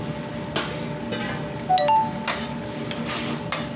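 Metal spoon stirring in a steel frying pan of sauce, knocking and scraping against the pan in a series of sharp clinks, one of them ringing briefly about two seconds in.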